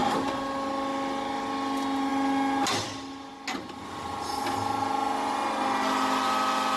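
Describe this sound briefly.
RUF hydraulic briquetting press running, its hydraulic pump giving a steady multi-tone hum, with about a dozen sharp clunks at irregular intervals as the press cycles and pushes out metal-chip briquettes.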